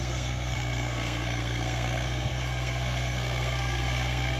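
Kubota MU4501 tractor's four-cylinder diesel engine running steadily at a constant pitch while it drives a rotary tiller through the soil.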